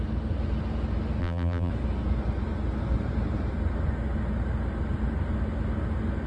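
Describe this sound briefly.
Ship's engine running steadily: a deep, even rumble with a steady hum over it.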